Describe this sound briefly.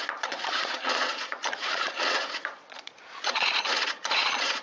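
Recoil starter of a Stihl KM130R 4-Mix engine pulled repeatedly in quick succession, each pull turning the engine over with a rattling whir.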